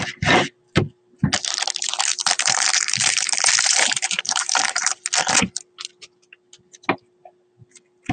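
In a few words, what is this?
foil wrapper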